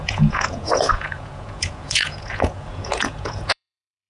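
Close-miked eating sounds: biting and chewing a pan-browned custard bun, a run of sharp crackly mouth clicks and smacks, loudest a little after two seconds in, that cuts off abruptly near the end.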